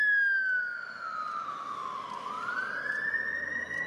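Fire engine siren wailing in one slow sweep, falling in pitch until a little past halfway, then rising back up, over a faint low hum.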